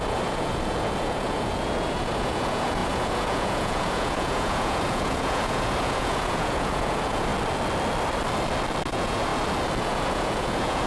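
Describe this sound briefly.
Onboard sound of a foam FPV flying wing in flight: a loud rush of wind on the camera microphone over the steady whine of its electric motor and pusher propeller, the whine shifting a little in pitch a few times.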